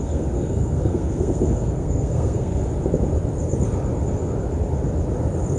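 Steady low rumbling background noise with a faint high-pitched hum above it; no distinct clicks or impacts stand out.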